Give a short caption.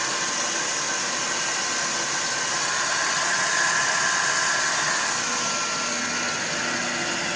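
ALUP COMBI GE 7.5 rotary screw air compressor running on load, a steady whooshing hum with a faint high whine, as it builds pressure in its air receiver.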